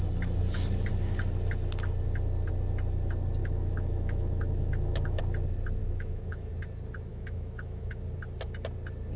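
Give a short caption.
Opel Vectra C's engine and climate system heard from the cabin.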